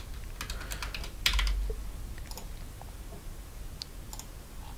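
Typing on a computer keyboard: a quick run of keystrokes in the first two seconds, then a few scattered clicks.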